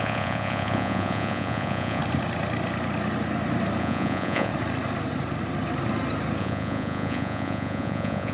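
Farm tractor engine running steadily as it pulls a trailer piled high with rolled rice straw, with one sharp click about four and a half seconds in.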